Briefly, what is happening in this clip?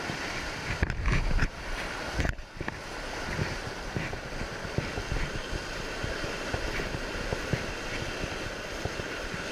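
Fast, turbulent stream water rushing steadily through a concrete culvert.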